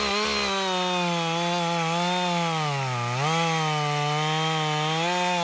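Two-stroke chainsaw running at full throttle and cutting through a log. About three seconds in, the engine pitch dips as the chain bites into the wood under load, then picks back up.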